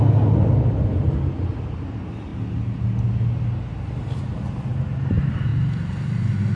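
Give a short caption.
Road traffic.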